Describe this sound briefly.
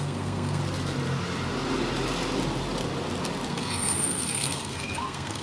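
Passing street traffic.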